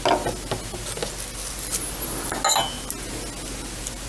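Two sharp metallic clinks about two and a half seconds apart, the second louder with a brief ring: small metal hand tools being set down or knocked together on a workbench.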